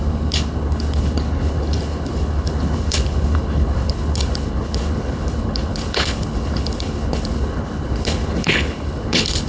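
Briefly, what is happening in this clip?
Wood fire in a fire pit crackling and popping.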